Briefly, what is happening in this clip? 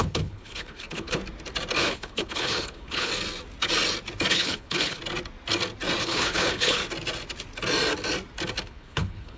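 Thick freezer frost being scraped off the inside of a freezer compartment with a small hand tool.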